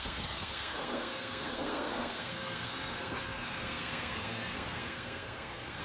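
Pressure washer jet spraying a car's bodywork and wheel: a steady hiss of water.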